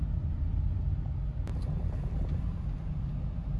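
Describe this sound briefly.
Road noise heard inside a moving car: a steady low rumble of tyres and engine.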